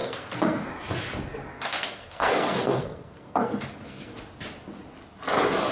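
Pool table baize being sliced with a knife and pulled back off the slate: a run of short tearing strokes, about one a second.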